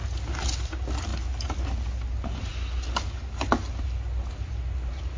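Footsteps on a dirt hiking trail: scattered soft crunches and clicks at an irregular pace, over a low steady rumble.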